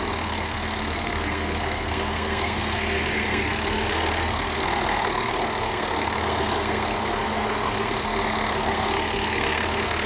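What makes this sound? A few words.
diesel train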